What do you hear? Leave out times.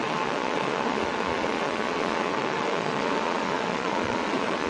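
Steady rushing hiss of a running aquarium, water churning at the surface from its circulation, with no rhythm or sudden sounds.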